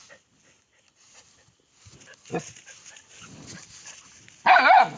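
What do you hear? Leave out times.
A puppy barking.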